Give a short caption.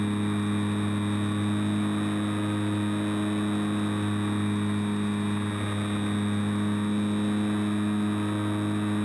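Electric motor and propeller of a HobbyZone Super Cub RC plane in flight, heard from a camera mounted on the airframe: a loud, steady drone of even pitch.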